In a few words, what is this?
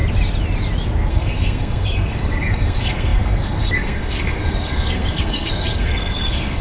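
songbirds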